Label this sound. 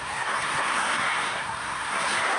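waves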